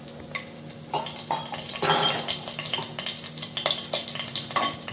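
Whole spices (bay leaves, cinnamon and cloves) sizzling in hot ghee and oil in an aluminium pressure cooker, with scattered light clicks. The sizzle gets louder about two seconds in.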